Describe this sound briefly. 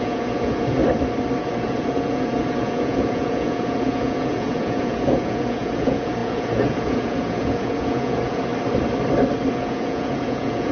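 Flashforge Adventurer 5M Pro 3D printer at work: a steady whir of its fans with the hum of its stepper motors, holding several steady tones.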